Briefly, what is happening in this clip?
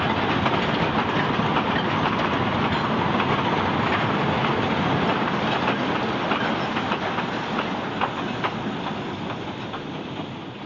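Vintage railway passenger carriages and a guard's van rolling past, their wheels clattering over the rail joints. The sound holds steady.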